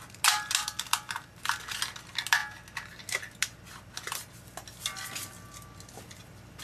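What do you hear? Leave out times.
Corroded remains of a carbon-zinc lantern battery's cell casing being crumbled and broken apart by hand: irregular crunches and crackles, with small fragments clinking onto a metal tray.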